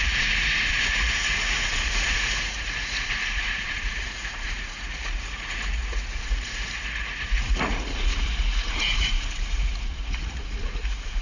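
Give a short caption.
Wind buffeting the camera microphone and water rushing and slapping under a windsurf board sailing through choppy water, in gusts.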